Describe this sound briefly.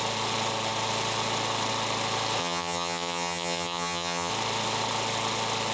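Briggs & Stratton lawn mower engine, reassembled from donor-engine parts with a new carburetor, running steadily with the blade fitted: the rebuilt engine runs.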